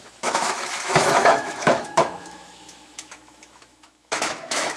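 Aluminium foil crinkling over a metal roasting pan as the foil-covered pan is handled, with sharp clicks and knocks of the pan. There are two bouts of crackling, the second starting about four seconds in as the foil is pulled back.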